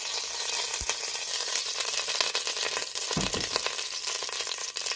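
Cooking oil sizzling and crackling steadily in a hot stainless steel pot, just after it has been poured in.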